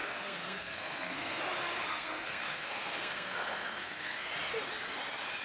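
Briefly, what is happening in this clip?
Several radio-controlled sprint cars racing on a dirt oval: overlapping high-pitched electric motor whines that rise and fall as the cars speed up down the straights and back off into the turns, over a steady hiss.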